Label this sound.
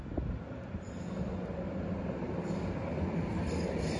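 tram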